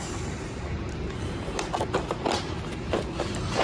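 Tools and plastic cases being handled in a metal tool box drawer: a handful of scattered clicks and light knocks over a low steady hum.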